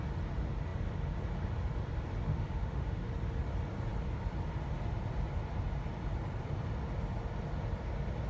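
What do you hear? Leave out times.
Steady low road rumble of tyres and engine heard from inside a vehicle's cabin while cruising at highway speed, with a faint steady tone running through it.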